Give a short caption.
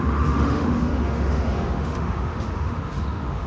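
Road traffic on the street alongside: a steady rumble of passing cars.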